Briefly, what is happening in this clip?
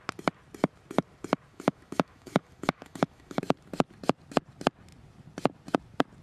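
Heavy cleaver-style knife slicing raw potatoes into thin rounds, each cut ending in a sharp knock of the blade on a wooden board.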